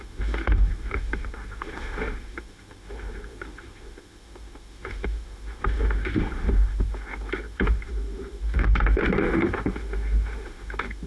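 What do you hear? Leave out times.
Sea water slapping and splashing against a paddle ski's hull, over a steady low rumble.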